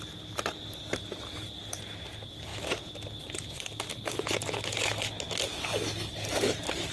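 Blue Scotch tape being pulled off the roll, torn and pressed around a BB gun stock: crackling and ripping sounds, sparse at first, getting busier and louder over the last few seconds.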